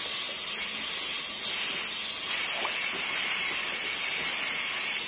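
Freight train rolling past: a loud, steady rumble and clatter of steel wheels on the rails, with faint high wheel squeal.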